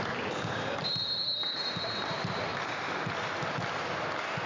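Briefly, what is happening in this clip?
Chatter of the crowd and players echoing in a sports hall, with scattered dull thumps of a ball bouncing on the court floor.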